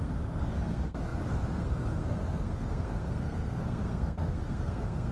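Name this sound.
noise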